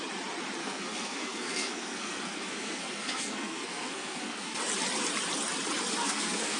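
Steady rush of flowing water, a waterfall and its stream. It becomes louder about four and a half seconds in.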